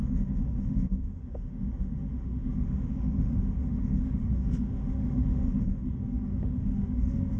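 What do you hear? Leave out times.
Steady low rumble of wind buffeting a bike-mounted action camera's microphone, with tyre and road noise, as a road bike rides at about 20 to 25 mph in a race bunch.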